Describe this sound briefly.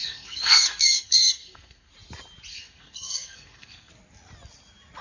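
Aviary parrots squawking.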